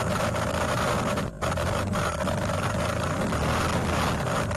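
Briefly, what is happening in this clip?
Quad bike (ATV) engine running steadily under way, loud and close from a camera mounted on the quad.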